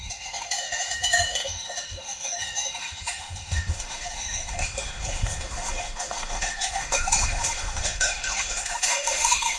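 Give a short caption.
Many cowbells clanking and ringing unevenly, their tones overlapping.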